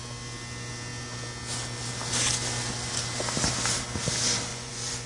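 A low, steady hum with a few faint rustles.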